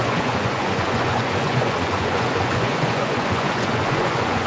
neoscenes: changing the course of nature